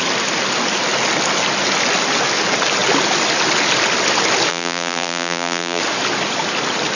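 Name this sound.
creek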